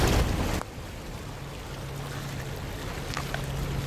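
Wind buffeting the microphone, which drops away about half a second in. It leaves the low, steady drone of the engines of a passing bulk carrier and its tugs, with light wind noise.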